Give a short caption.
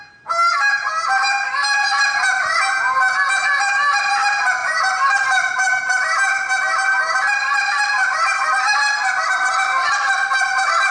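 A goose call blown by a contest caller.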